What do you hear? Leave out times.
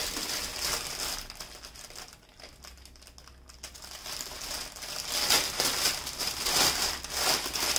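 Plastic crinkling as a clear bag full of small sealed diamond-painting drill packets is handled, opened and tipped out, the packets rustling and clicking as they slide out.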